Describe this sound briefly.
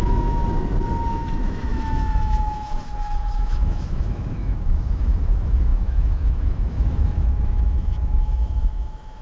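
Electric motor and propeller of a battery-powered RC XB-70 Valkyrie model in flight, a steady whine that dips in pitch a couple of times as the plane flies.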